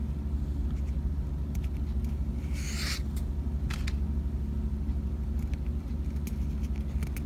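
Pokémon trading cards being slid and flipped one by one in the hand: light card clicks and a short papery swish about two and a half seconds in, over a steady low hum.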